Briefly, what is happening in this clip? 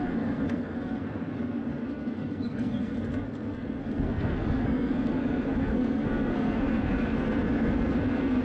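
Electric unicycle riding along an asphalt road: wind buffeting the microphone under a steady hum from the tyre and hub motor.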